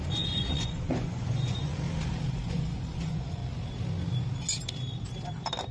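A few light metallic clinks as the scooter's CVT parts are handled and fitted by hand: the variator pulley with its cooling fan going onto the crankshaft. They sound over a steady low hum.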